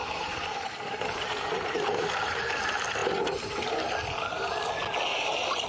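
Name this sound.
running water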